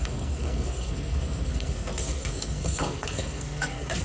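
Metal spoon scraping and clicking as creamy malai chaap is spooned onto a plastic plate, a handful of sharp scrapes and taps over a steady hiss and low rumble of the busy stall.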